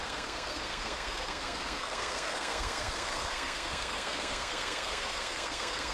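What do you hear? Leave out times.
Steady rushing of flowing river water.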